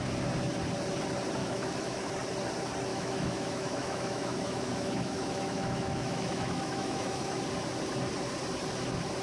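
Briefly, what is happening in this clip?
Triple Mercury outboard engines running steadily at cruise, just under 4,000 rpm, with the boat planing at about 32 knots.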